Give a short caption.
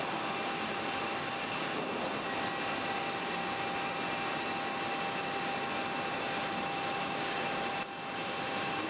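Steady industrial machine noise from a CNC woodworking machining centre and its loading robot running, a dense rush of sound with steady hums.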